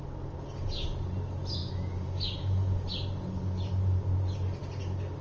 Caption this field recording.
in front of the window, hotel "dannerwirt". recorded june 6, 2008. - project: "hasenbrot - a private sound diary"